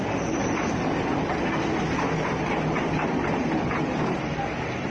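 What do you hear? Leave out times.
Kobelco crawler excavator working close by.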